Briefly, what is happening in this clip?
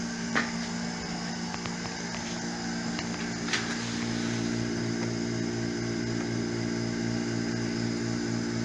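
Small electric vacuum pump running steadily with a hum, pulling a vacuum of about 100 cm of water on two welded steel drums.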